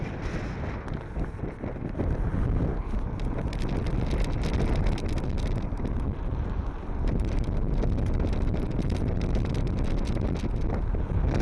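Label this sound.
wind noise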